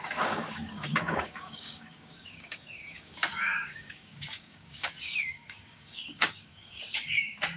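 A steady high-pitched whine with scattered bird chirps and a handful of sharp clicks.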